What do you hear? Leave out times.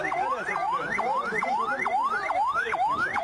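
Emergency-vehicle siren in yelp mode.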